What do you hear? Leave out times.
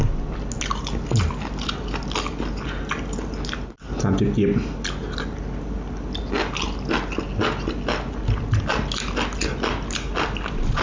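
Close chewing and crisp crunching of raw food.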